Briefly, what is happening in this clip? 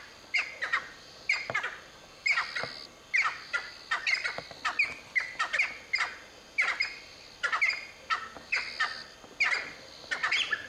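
Cheer pheasants calling.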